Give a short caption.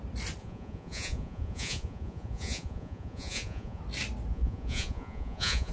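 Scissors cutting through fabric.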